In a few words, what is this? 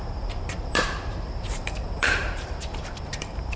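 pickleball paddle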